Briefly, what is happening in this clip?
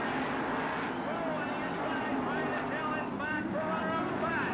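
A pack of winged dirt-track sprint cars' V8 engines racing at full throttle, taking the green flag.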